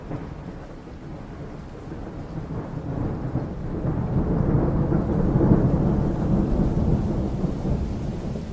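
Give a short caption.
Rolling thunder.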